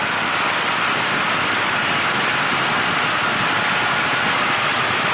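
Small battery-powered electric motors and gearboxes of toy tractors running steadily, a constant whirring with a faint whine, while the tractors pull against the mud.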